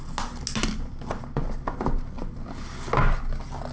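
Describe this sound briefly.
Plastic shrink wrap crinkling and tearing as a hockey card box is unwrapped and opened, with several sharp taps and clicks from handling the box.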